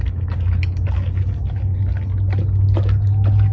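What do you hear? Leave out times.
A Doberman chewing raw squirrel, with irregular crunching and clicking bites. A steady low hum runs underneath.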